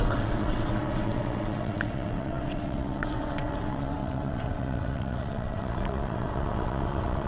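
Mercedes-Benz Citaro city bus engine idling steadily with the bus standing at a stop, with two short clicks partway through.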